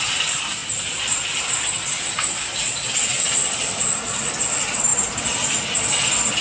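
Outdoor background noise: a low rumble of road traffic under a steady high-pitched hiss.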